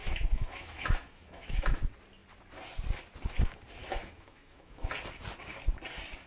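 A hand mixing dry wheat flour, spices and sliced onion in a stainless steel bowl: irregular rustling and scraping, with a few short knocks against the bowl.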